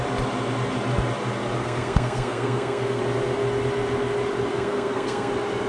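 Steady hum of a ventilation fan, with a faint tap about two seconds in.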